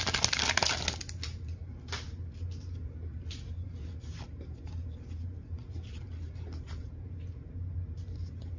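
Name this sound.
card pack wrapper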